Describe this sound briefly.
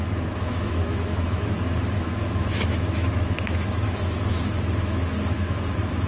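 Cardboard gift box being handled and opened, with scattered scrapes and clicks.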